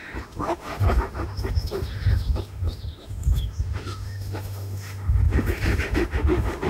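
A dog panting close to the microphone, quick and rhythmic, getting louder and heavier from about halfway through.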